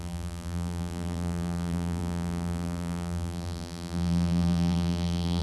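A steady low droning hum that shifts pitch about three and a half seconds in, with a faint high hiss coming in near the end.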